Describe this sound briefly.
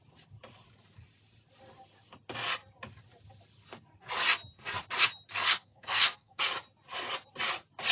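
Painting tools scraping and rubbing across a stretched canvas.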